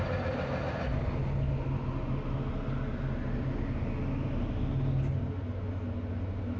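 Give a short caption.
Tormach CNC mill's spindle running as a drill bores into a block of wood.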